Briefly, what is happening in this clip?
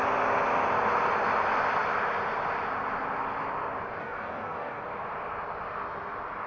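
Electric RC airplane flying overhead, its motor and propeller giving a droning hum that comes and goes and shifts in pitch, over a steady rush of background noise.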